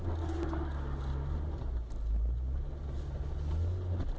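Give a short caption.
Car engine and tyre noise heard from inside the cabin while driving on a snow-covered road: a steady low rumble.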